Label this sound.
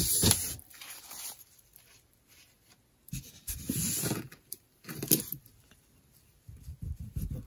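scraping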